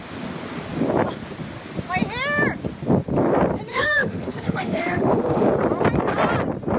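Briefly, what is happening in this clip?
A woman's voice making exclamations, including a few drawn-out rising-and-falling calls, over wind buffeting the microphone and surf breaking.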